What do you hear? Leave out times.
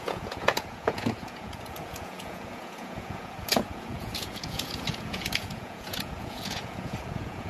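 Hands handling a smartphone and its cardboard box and paper packing: scattered sharp clicks, taps and short rustles as the phone is lifted out of the tray and the paper sheet is moved. They sit over a steady background hum.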